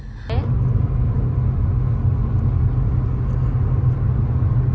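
Steady low rumble of a car on the move, road and engine noise, which starts abruptly about half a second in.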